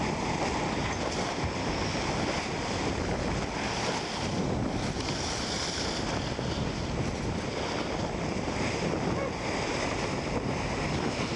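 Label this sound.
wind and water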